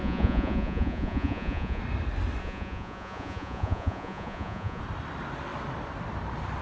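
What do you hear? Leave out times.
Twin-engine jet airliner climbing out just after takeoff and passing overhead.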